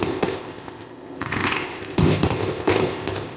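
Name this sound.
fireworks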